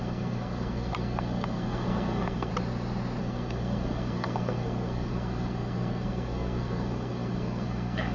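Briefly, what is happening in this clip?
Steady low electrical hum with a light hiss from running aquarium equipment.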